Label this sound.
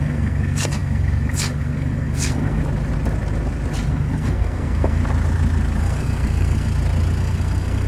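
truck engine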